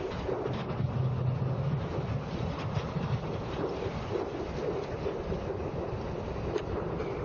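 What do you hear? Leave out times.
Tracked hydraulic excavator's diesel engine running under load while it digs and loads, with frequent knocks and clanks of the bucket and tracks.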